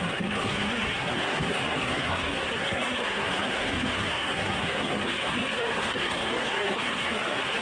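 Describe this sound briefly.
Shallow stream running over rocks: a steady rush of water.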